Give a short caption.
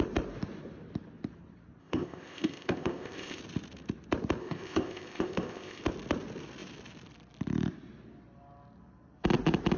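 A 100-shot firework cake ("Chaos") firing: runs of rapid launch thumps and aerial bangs with crackling between them.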